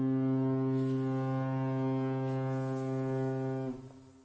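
Ship's horn sounding one long, low, steady blast that ends about four seconds in and dies away with a short echoing tail.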